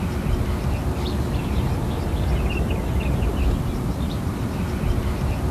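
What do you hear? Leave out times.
Outdoor ambience: small birds chirping in short, scattered bursts over a steady low rumble.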